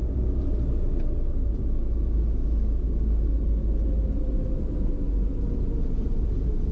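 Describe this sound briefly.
Steady heavy wind rumble on the microphone of a camera moving along a paved road, with road noise underneath. A faint tone slowly rises and falls in pitch.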